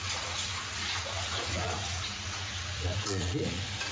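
Vegetables frying and sizzling in a kadai on a gas stove while a metal spatula stirs them, with one sharp knock of the spatula on the pan about three seconds in.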